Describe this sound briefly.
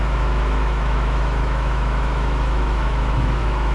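Street ambience: a steady low mechanical hum with a deep rumble beneath it, and people's voices in the background.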